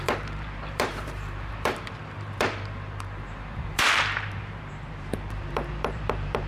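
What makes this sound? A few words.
bangs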